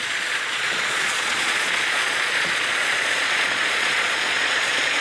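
Diced chicken and chopped vegetables sizzling steadily in hot oil in a frying pan as they are stirred with a spatula, the vegetables cooking down until they wilt.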